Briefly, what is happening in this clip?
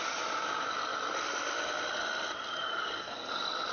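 Radio-controlled scale Volvo model truck running as it crawls forward, a steady whine with a few short clicks.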